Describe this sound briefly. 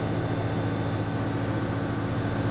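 Ultralight aircraft's engine and propeller running steadily, heard from inside the cockpit.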